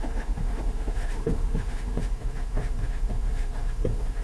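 Dry-erase marker writing on a whiteboard: a run of short, irregular strokes and squeaks as the words are written out.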